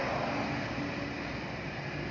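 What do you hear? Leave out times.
Kobelco hydraulic excavator's diesel engine running steadily under load while it works.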